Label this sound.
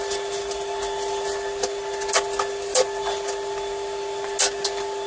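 MIG welder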